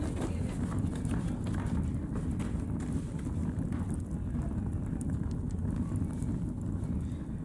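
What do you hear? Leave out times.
Wood fire crackling in a wood-burning stove: a steady low rumble of flames with frequent sharp pops and snaps.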